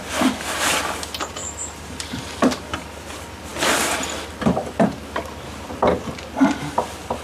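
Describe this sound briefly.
Hand tools clinking and knocking on the metal parts of an opened Yamaha YBR 125 engine: irregular sharp metallic clicks with a few short rustles, as nuts on the engine are worked during reassembly.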